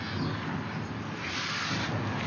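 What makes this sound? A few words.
background noise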